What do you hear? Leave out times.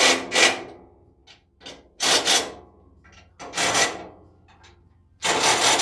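Small cordless impact driver snugging down bolts in four short bursts.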